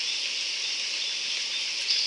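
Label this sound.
insects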